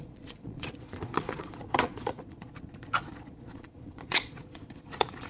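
Cardboard and paper packaging of a phone box being handled: a scatter of light taps, knocks and scrapes of paperboard as inserts and trays are lifted out, the sharpest knock about three and a half seconds in.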